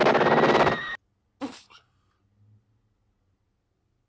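A burst of rapid gunfire from a film soundtrack lasting about a second, followed by one more short, sharp report.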